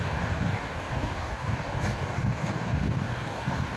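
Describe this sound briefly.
Small Baltic waves lapping and washing over shoreline stones, a steady wash of surf, with wind gusts buffeting the microphone now and then.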